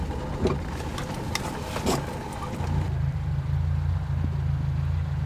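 A small Renault car's engine running, heard from inside the cabin, with the windshield wipers sweeping about every second and a half. About halfway through, the sound changes to a steadier, deeper engine hum.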